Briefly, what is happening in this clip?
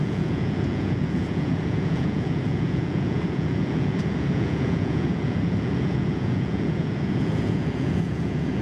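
Boeing 787 Dreamliner cabin in flight, heard from a window seat over the wing: a steady, deep noise of engines and rushing air, with a faint high whine.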